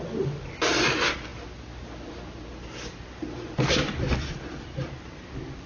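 Books being handled on an IKEA Billy bookshelf: a brief scraping slide about half a second in, then a sharp knock with a couple of lighter clicks about three and a half seconds in as a book is pushed into place on top of a stack.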